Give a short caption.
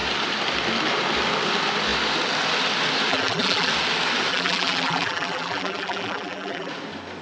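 Hornby 00-gauge model train, an L.M.S. Class 5 locomotive pulling maroon coaches on silver seal metal wheels, running on System 6 track.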